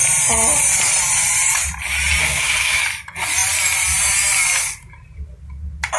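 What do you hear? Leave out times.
Small electric motors and plastic gearboxes of a toy RC bulldozer whirring as it drives its tracks.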